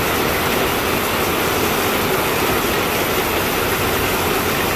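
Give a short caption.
Steady rain falling on gravel and grass, an even hiss with no let-up.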